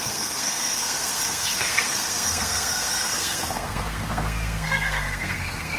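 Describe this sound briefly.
Rural outdoor ambience: steady high-pitched insect chirring with a few faint bird chirps.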